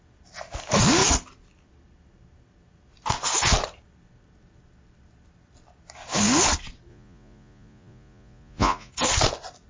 Taurus G2c Fabric Holster
Holstering my 9mm Taurus G2c in a Crosman fabric holster fastened with plastic buckle. Varied speeds. With and without unbuckle clicks. Multi-Purpose. Recorded indoors using a Blue-Yeti microphone. Cleaned in Audacity.
G2C, backpack, pistol, velcro, fabric, glock, drop, holster, belt, slide, equipment, zip, click, firearm, Taurus, gun, inventory, weapon, pick-up, bag, unzip, buckle, inspect